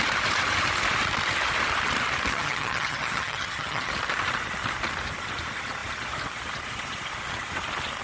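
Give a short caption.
Wind noise on the microphone of a moving motorcycle, with the motorcycle's engine running underneath.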